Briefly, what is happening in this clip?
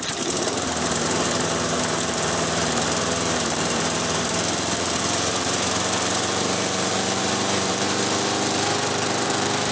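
A 6 hp Briggs & Stratton single-cylinder mower engine is running with its speed brought up slowly from low.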